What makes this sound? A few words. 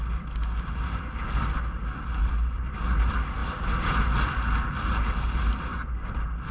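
wind noise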